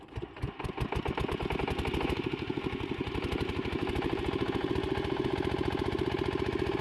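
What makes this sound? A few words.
diesel engine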